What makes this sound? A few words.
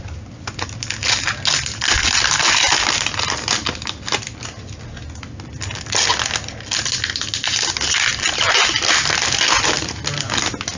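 card pack wrapper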